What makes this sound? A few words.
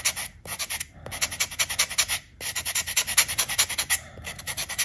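sanding block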